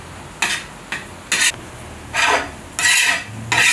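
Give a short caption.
A metal skimmer scrapes and stirs cooked plov rice against the wall of a large kazan, in a series of irregular scraping strokes as the rice is turned and mixed.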